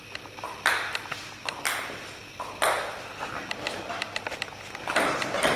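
Table tennis ball clicking back and forth off the bats and table during a rally, each click echoing briefly in a large hall. A louder scuffing noise joins near the end.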